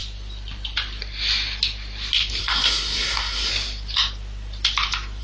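Computer keyboard being typed on: faint, irregular keystroke clicks.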